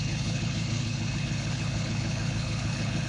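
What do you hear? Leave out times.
Pickup truck cold start through an aftermarket exhaust: the engine cranks briefly, catches and runs at a loud, steady idle with a faint high whine rising in pitch.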